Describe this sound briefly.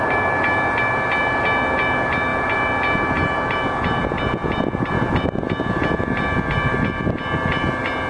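Metra push-pull commuter train standing at a station platform, its EMD F40PH diesel locomotive running steadily at the far end.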